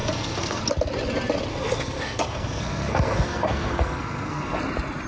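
A Volkswagen Beetle's engine running close by, a steady low rumble that fades over the last second or two. Several sharp knocks from the phone being handled sit over it.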